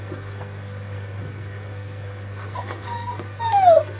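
Four-week-old Anglo Wulfdog puppy whining: a short high whine about three seconds in, then a louder whine that falls in pitch near the end.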